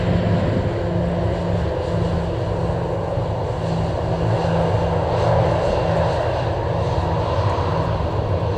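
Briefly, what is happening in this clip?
Airbus A340-300's four CFM56 turbofan engines running on the landing roll: a steady jet rumble and hiss.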